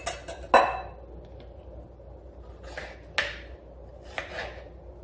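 Wire whisk clinking rapidly against a glass bowl as chia seeds are stirred, stopping about half a second in with one last louder clink. Then a few knife strokes cutting strawberries down onto a wooden cutting board, in two pairs.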